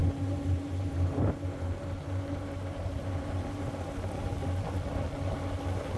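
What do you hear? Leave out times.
Cruise boat's engine running steadily.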